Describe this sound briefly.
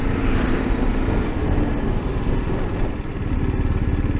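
BMW G310GS's single-cylinder engine running steadily as the motorcycle cruises along a road, with wind and road noise on the microphone.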